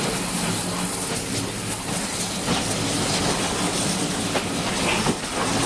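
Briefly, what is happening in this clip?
LNER K4 2-6-0 steam locomotive working hard as it hauls its train up a climb, its exhaust heard over the clatter of carriage wheels on the rails.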